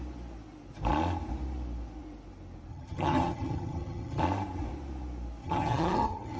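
Porsche Cayman 987.2's 2.9-litre flat-six, heard at the tailpipes through a Fabspeed X-pipe and Carnewal GT exhaust, free-revved from idle in four quick throttle blips. The blips come about a second in, near three seconds, near four and a half and near six. Each rises in pitch and drops back to idle, and the last is held a little longer.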